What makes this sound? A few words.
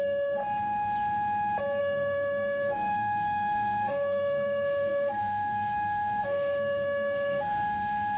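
crossing siren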